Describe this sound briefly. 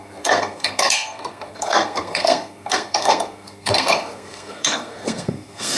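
Socket ratchet clicking in quick runs as it winds off the nut of a Harley-Davidson Electra Glide's swingarm mount bolt, with short pauses between runs. One short falling squeal.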